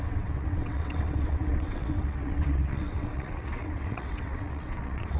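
Wind rushing over the microphone of a moving bicycle, with tyre rumble on concrete pavement. A faint steady hum runs through the first half, and a sharp click comes near the end.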